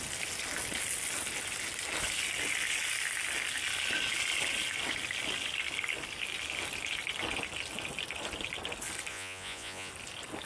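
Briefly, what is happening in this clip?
Hot fat sizzling and crackling in a cast-iron skillet as food fries.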